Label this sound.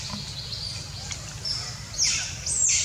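animal call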